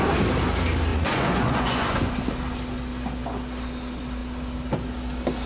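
A loud crash about a second in, from the collision between a train and a semi truck at a railway level crossing. It is followed by the steady engine and road rumble of the car, heard inside its cabin, with two short knocks near the end.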